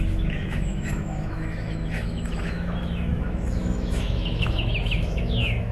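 Small birds chirping, with a quick run of falling notes about four and a half seconds in, over a steady low hum.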